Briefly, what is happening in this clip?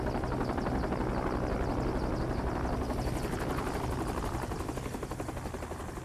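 Helicopter running.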